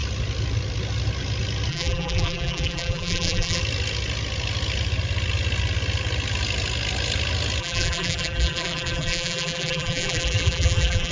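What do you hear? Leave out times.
Antique farm tractor engine running at a steady low drone.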